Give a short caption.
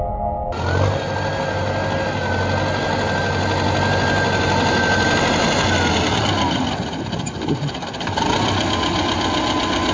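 T-40 tractor's air-cooled diesel engine running.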